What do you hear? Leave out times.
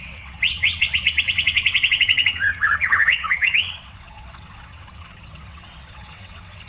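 White-rumped shama (murai batu) singing: quick, varied whistled phrases broken by three long, very fast rattling trills, the 'tembakan' bursts.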